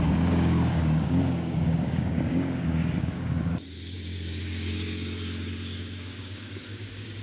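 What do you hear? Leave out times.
Historic rally car engines revving and accelerating as cars pass one after another on a snowy special stage, the engine pitch rising and falling with each gear and throttle change.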